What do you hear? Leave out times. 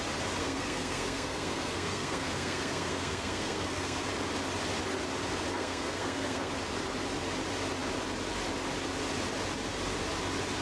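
Passenger ferry's engine droning steadily, with water rushing past the hull.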